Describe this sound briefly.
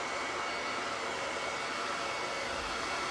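Handheld hair dryer running steadily with a rush of air and a steady high whine, blown over a freshly chalked wooden sign to dry it.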